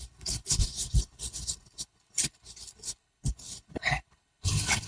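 Kitchen scissors snipping fresh basil leaves into a blender cup, an irregular run of short snips and leafy rustles.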